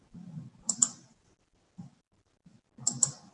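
Computer mouse button clicked twice, about two seconds apart, each click a quick pair of sharp ticks; otherwise near silence.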